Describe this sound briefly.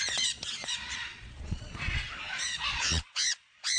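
A flock of sun conures screeching and chattering continuously at close range.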